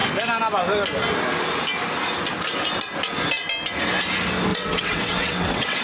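Metal spatula tapping and scraping on a flat iron griddle as an egg omelette is worked, with a cluster of sharp clinks about two and a half to three and a half seconds in. Under it, a steady background of stall noise and a faint sizzle.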